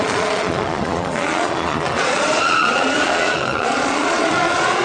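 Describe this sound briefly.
A car drifting: its engine is held at high revs, the pitch rising and falling, over a continuous screech of spinning tyres.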